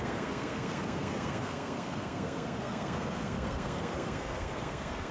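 Sea surf washing and breaking against a rocky shore: a steady rushing noise.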